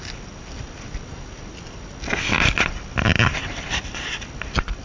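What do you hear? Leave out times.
Two bursts of rustling and scuffing from walking with a small dog on a leash, with one sharp click between them.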